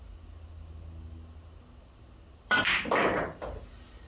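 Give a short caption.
A pool shot.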